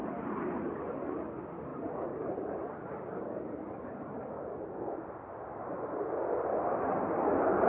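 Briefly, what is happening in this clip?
Jet noise from an F/A-18C Hornet's twin General Electric F404 turbofans in a display pass.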